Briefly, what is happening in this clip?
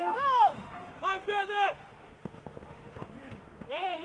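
Several voices shouting and calling out in short, indistinct bursts, some overlapping, from the sideline and pitch of a rugby match.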